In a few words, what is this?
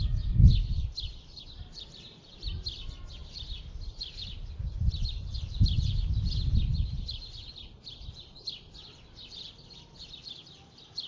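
insects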